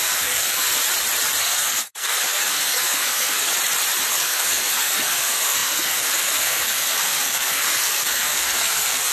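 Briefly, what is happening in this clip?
Waterfall spilling in thin sheets down stepped rock ledges: a steady, bright hiss of falling water.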